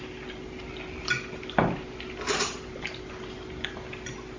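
Metal forks clinking and scraping on dinner plates while eating: a few scattered light clicks and knocks over a faint steady hum.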